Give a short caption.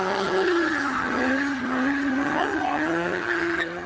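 A car doing donuts.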